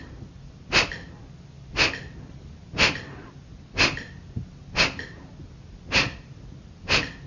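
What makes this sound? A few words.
breathing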